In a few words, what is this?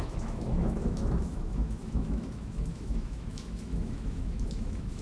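thunderstorm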